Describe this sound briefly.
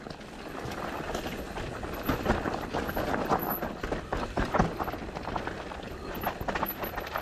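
Mountain bike riding fast down a dirt trail: steady tyre noise on dirt, with frequent rattles and knocks from the bike over bumps.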